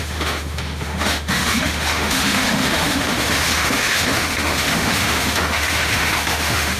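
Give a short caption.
Hitachi excavator's diesel engine running steadily while its bucket crushes a wooden house roof.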